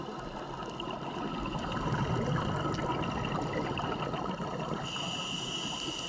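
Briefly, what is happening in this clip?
Scuba diver breathing through a regulator underwater.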